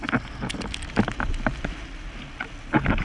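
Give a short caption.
Strong wind buffeting a boom-mounted action camera in a low rumble, mixed with irregular splashing and slapping of choppy water around the windsurf board and rig as the rider climbs up and hauls the sail upright.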